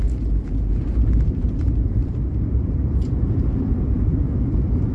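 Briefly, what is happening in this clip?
Steady low rumble of a vehicle driving along a road, tyre and engine noise, with scattered faint clicks and knocks.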